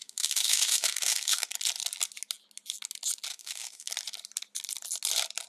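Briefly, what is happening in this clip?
Crinkling and tearing of a Donruss basketball card pack's wrapper as the pack is opened and handled.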